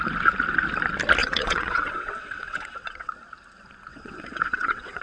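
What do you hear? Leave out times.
Scuba diver breathing through a regulator underwater: a hissing inhale.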